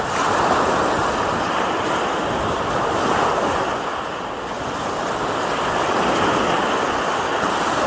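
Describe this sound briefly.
Gentle surf: small waves breaking and washing up a sandy beach.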